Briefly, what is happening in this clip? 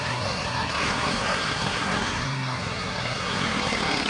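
2001 Dodge Ram 2500's 24-valve Cummins turbo diesel running through a 3-inch straight pipe. It is first heard from the truck bed while cruising.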